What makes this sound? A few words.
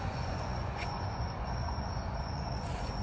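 cricket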